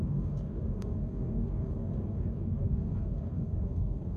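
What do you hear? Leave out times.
A car's engine and road noise heard from inside the cabin.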